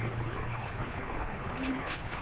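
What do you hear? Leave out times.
Kitchen knife and dishes clinking as a peeled pineapple is cut into pieces.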